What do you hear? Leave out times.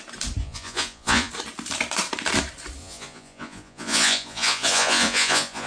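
Crinkling and crackling of a stiff foil ration pouch being opened and handled, with clicks and rustles.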